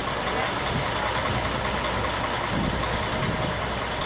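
Heavy vehicle engine idling: a steady low rumble, with a faint tick about two-thirds of a second in.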